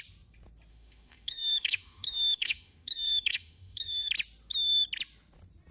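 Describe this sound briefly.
Prenjak calling.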